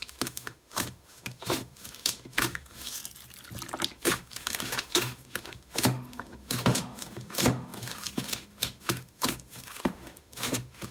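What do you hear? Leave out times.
Slime being squeezed and pressed by hand, giving many quick, irregular wet pops, clicks and crackles.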